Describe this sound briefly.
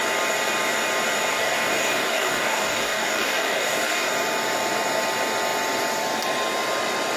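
Hand-held blow dryer running steadily to dry wet watercolour on paper.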